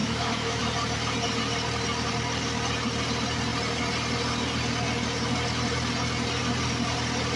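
A vehicle's engine running steadily as it drives along a highway, with road and wind noise, heard from inside the cab.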